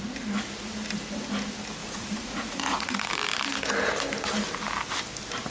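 Paper rustling as the cover and pages of a handmade paper book are turned open: one brief crinkling swish about two and a half seconds in, with a few light paper taps around it.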